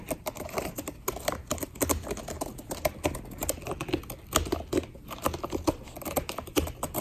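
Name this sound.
cat scratcher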